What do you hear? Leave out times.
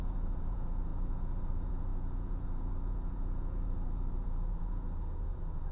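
A vehicle's engine and road noise heard from inside the cab while driving a mountain highway, a steady low rumble.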